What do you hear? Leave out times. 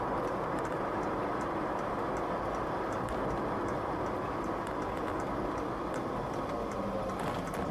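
In-cabin sound of a 1989 Mercedes 300 TE 4MATIC with its 3.0-litre straight-six, driving in town.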